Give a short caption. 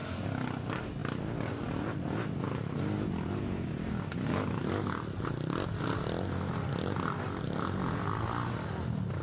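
Dirt bike engines running unevenly on a steep off-road climb, with scraping and clattering of the bikes throughout.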